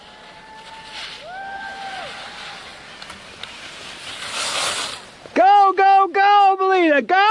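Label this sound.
crowd cheering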